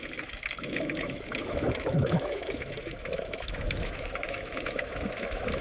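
Underwater sound through a submerged camera: muffled water movement and gurgling, with a swell about two seconds in, and faint crackling ticks throughout.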